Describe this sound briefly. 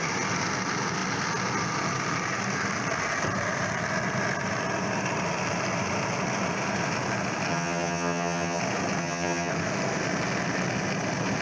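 Steel ball-bearing wheels of a wooden rolimã cart rolling down an asphalt street.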